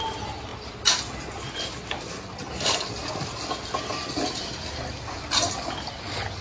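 Stainless-steel dog bowls clinking on a tiled floor as several dogs eat dry kibble from them, with a few sharp clanks, the loudest about half a second in.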